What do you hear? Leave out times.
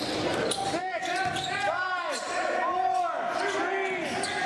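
Live basketball game sound in an echoing gym: a ball dribbling and bouncing on the court, sneakers giving short high squeaks, and players' voices calling out over it.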